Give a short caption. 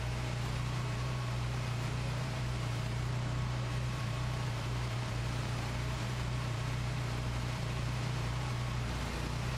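Hot-water pressure washer trailer running, with a steady engine hum under a hiss of spray and vacuum recovery from a 30-inch vacuum surface cleaner on concrete.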